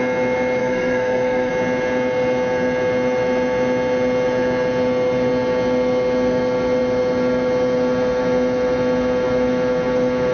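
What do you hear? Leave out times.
Cabin sound of a McDonnell Douglas MD-82's rear-mounted Pratt & Whitney JT8D turbofans at takeoff thrust during the takeoff roll. It is a loud, steady jet drone with a whine of several held tones.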